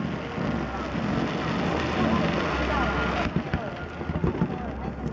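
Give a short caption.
Aerial fireworks display: a continuous rumble of bursts.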